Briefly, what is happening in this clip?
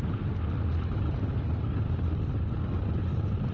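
Wind rushing over a hang glider's wing-mounted action camera in flight: a loud, steady, buffeting rumble, strongest in the low end.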